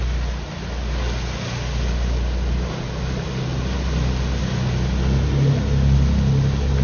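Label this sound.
boat engine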